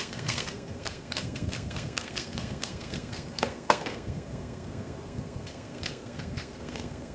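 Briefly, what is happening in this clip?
A Dayan Zhanchi 3x3 speedcube being turned very fast in a speedsolve.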